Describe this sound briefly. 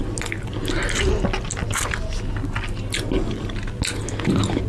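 Close-miked eating sounds of chicken curry and rice eaten by hand: chewing and lip smacking, with many short wet clicks throughout.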